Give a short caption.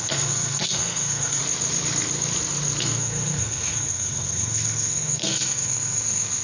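A spatula scrapes and clicks against an aluminium wok as shredded young papaya is stirred, at irregular moments.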